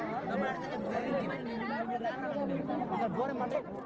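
Several people talking at once: overlapping chatter of voices around a busy street food stall, no single voice standing out.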